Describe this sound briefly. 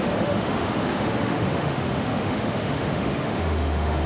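Wind blowing on the microphone with surf from the sea: a steady, rough noise.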